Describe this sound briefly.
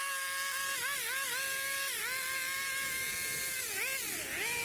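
Gas small-engine mowing equipment running hard in overgrown grass. Its pitch dips and recovers again and again as the engine is loaded by the thick growth.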